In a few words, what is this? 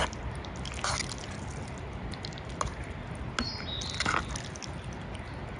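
mess tin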